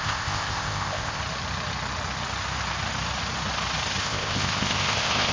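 Radial piston aircraft engine running with a deep, rough rumble, growing louder toward the end.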